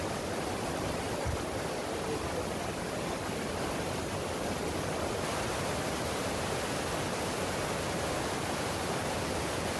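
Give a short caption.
Steady rush of a waterfall's falling water.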